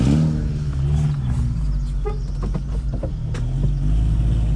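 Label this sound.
car engine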